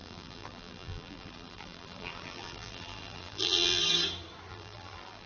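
A vehicle horn honks once for just under a second, about three and a half seconds in, over the low steady running of vehicle engines in street traffic. A short low thump comes about half a second in.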